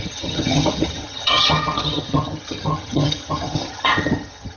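Chopped chillies, shallots and garlic sizzling in hot oil in a metal wok, stirred and scraped with a slotted metal spatula. One sharp ringing clang of spatula on wok comes about one and a half seconds in. This is the aromatics being sautéed before the chicken feet go in.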